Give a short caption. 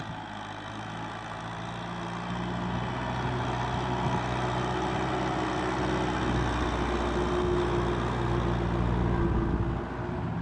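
Kubota M6040SU tractor's diesel engine running steadily as it works a rotary tiller through a rice field.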